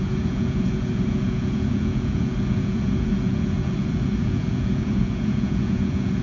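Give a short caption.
Cabin noise inside a Boeing 757-200 taxiing after landing: a steady low rumble from the engines at idle, with a constant hum above it.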